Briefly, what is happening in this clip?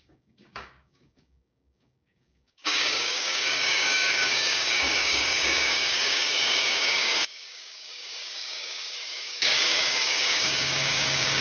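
Angle grinder with a diamond blade grinding a 45-degree bevel along the edge of a tile: a loud, steady grinding run.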